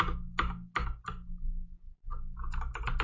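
Computer keyboard typing: single keystrokes a third of a second or so apart, a short pause, then a quick run of keys near the end as a terminal command is typed and partly deleted.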